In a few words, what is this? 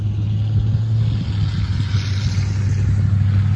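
diesel locomotive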